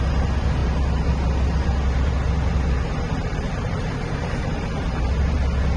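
Dump truck's diesel engine running with a steady low rumble, heard from inside the cab.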